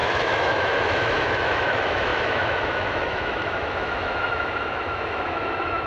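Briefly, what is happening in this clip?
Boeing 767-300ER airliner landing on its twin GE CF6-80C2 turbofans.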